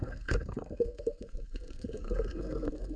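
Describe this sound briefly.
Water sloshing and gurgling, with scattered small knocks.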